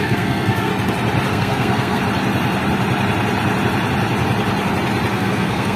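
Heavy truck's diesel engine idling, steady and even in pitch.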